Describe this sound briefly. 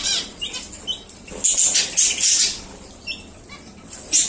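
Zebra finches at a seed bowl.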